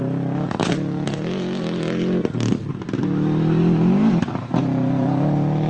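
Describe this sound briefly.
Subaru Impreza 555 Group A rally car's 2.0-litre turbocharged boxer engine revving hard up and down through gear changes, with many sharp anti-lag backfires popping and banging.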